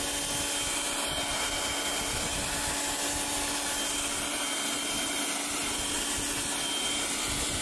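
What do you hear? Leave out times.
Bosch UniversalGardenTidy 3000 electric leaf blower-vacuum running in blower mode: a steady motor whine over a rush of air as it blows wet leaves across wet stone paving.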